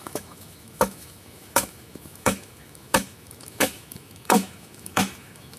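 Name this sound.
saw and hatchet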